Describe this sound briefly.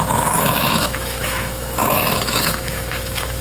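Large upholstery shears cutting through a rubber mat in several strokes.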